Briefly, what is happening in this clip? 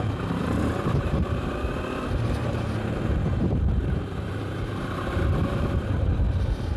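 Moto Morini X-Cape 650 parallel-twin engine under way, its pitch rising again and again as it accelerates through the gears and dropping at each shift, over heavy wind rumble on the microphone.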